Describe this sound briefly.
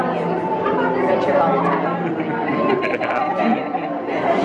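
Chatter of several people talking at once, with no single voice standing out.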